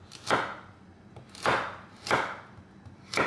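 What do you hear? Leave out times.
Chef's knife chopping zucchini and burdock root on a wooden cutting board.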